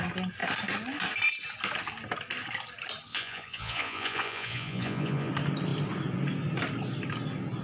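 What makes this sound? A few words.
hand washing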